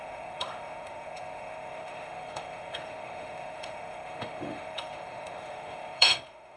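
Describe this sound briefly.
Metal fork clinking and scraping on a dinner plate: a few light, spaced taps.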